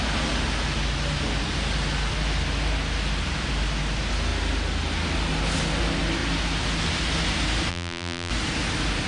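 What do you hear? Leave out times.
Steady street traffic: the engine rumble and tyre noise of passing vehicles on a wet road.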